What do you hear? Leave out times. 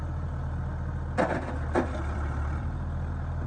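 1997 New Holland 555E backhoe loader's four-cylinder diesel engine running steadily while the loader arms raise and lower the front bucket.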